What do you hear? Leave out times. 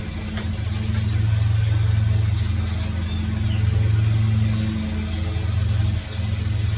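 An engine idling with a steady low hum, its pitch shifting slightly a couple of times.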